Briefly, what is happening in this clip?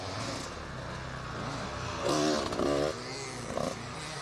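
Enduro dirt bike engines revving as several bikes ride past one after another, the engine pitch rising and falling again and again with throttle and gear changes.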